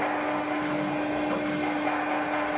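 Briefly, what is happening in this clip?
Water-cooled spindle of a CNC router running with a steady whine while its bit mills a lattice pattern through a white sheet, over a continuous rushing noise of cutting.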